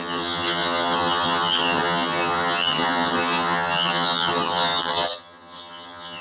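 Outdoor background with small birds chirping every second or so over a steady hiss. Near the end there is a single sharp click, after which the background hiss drops away suddenly.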